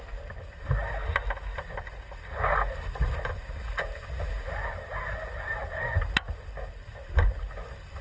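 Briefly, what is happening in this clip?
Wind buffeting a deck-mounted action camera's microphone and water rushing and splashing along the hull of a Javelin sailing dinghy under way, with a few sharp knocks.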